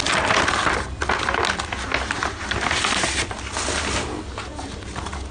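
Crinkling and rustling of a paper sheet being picked up and handled, with many small sharp crackles, dying away about three and a half seconds in.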